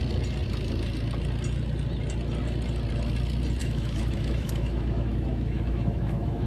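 Farm tractor engine running steadily at an even, low pitch while towing a vehicle out of a field.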